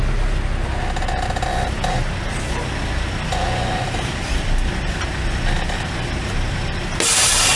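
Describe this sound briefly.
Semi-truck diesel engine running with a steady low rumble heard from inside the cab.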